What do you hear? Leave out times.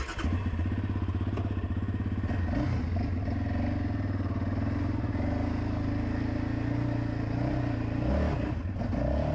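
Yamaha Raptor 700R SE ATV's single-cylinder four-stroke engine running under way, its pitch rising and falling with the throttle.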